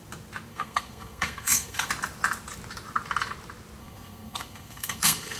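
Scattered light plastic clicks and rattles from handling a door's power-window master switch panel and its wiring connectors, with a sharper snap about four and a half seconds in.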